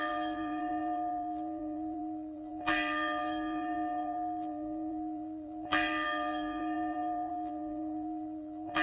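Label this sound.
church bell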